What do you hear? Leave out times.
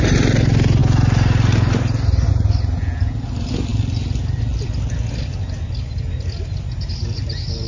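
Rural outdoor ambience: a steady high-pitched insect drone.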